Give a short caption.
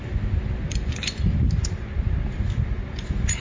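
Scattered metal clinks and clicks from a homemade clutch holding tool, C-clamp locking pliers with welded steel C-channel jaws, as it is handled and fitted against a dirt bike's clutch basket.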